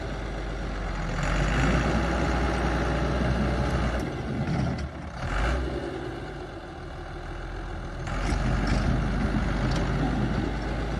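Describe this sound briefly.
1989 Massey Ferguson 3650 tractor's diesel engine running hard while working a Nokka snowblower, heard first at a distance and fading.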